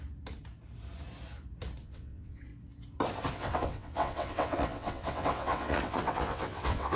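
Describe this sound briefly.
Peel-and-stick door decal being smoothed onto a door with a plastic smoothing tool and hands, heard as scratchy rubbing and scraping in many short strokes.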